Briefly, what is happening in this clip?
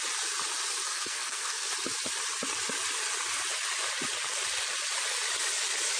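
Cow tail pieces frying in hot cooking oil in a pressure cooker pot: a steady sizzle with scattered pops and crackles.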